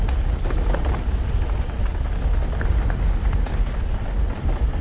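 An electric mountain bike rattling over rough, choppy trail on a descent, with scattered knocks over a steady low rumble of wind on the microphone.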